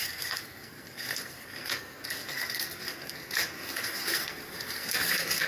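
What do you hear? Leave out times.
Packaging being handled as the dishwasher is unpacked.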